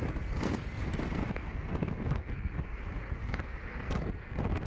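Wind buffeting the microphone of a moving car, loud and gusting irregularly, over the car's road noise.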